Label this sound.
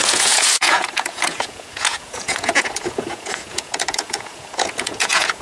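plastic bag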